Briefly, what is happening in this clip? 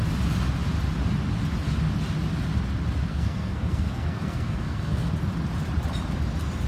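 Freight cars (covered hoppers and flatcars) rolling past: a steady low rumble of steel wheels on rail, with a couple of sharp clicks.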